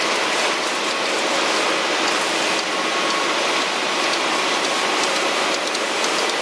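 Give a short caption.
Heidelberg Speedmaster 102 SPP sheetfed offset press running: a loud, steady mechanical din with faint steady tones underneath.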